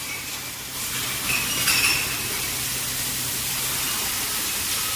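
Glass wine bottles clinking against each other as they are handled, a few brief clinks about two seconds in, over a steady background hiss and a low hum.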